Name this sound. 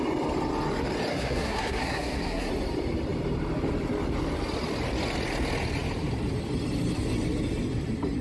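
train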